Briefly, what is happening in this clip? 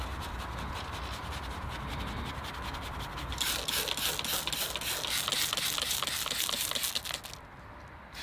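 Rubbing and scraping of hands-on car-detailing work over a steady low hum.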